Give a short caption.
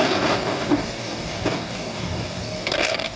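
Ice cubes dropped by hand into a glass coffee server, clinking and clattering in four separate bursts. Underneath, the coffee roaster runs with a steady hum.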